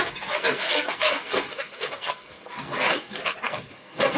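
Children swinging in a cloth swing with a bunch of balloons: irregular rustling and rubbing of the balloons and cloth, mixed with the children's breathy, panting sounds.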